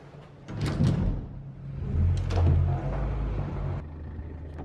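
A car door being handled: latch clicks about a second in, a louder rush of handling noise, and another click near the end, over a steady low hum.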